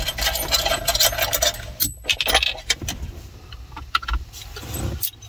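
A metal collar nut being spun off the threaded body of a combination lock by hand, with quick small metallic clicks and rattles, then a few scattered clicks and knocks as the lock is pulled out of the steel safe lid.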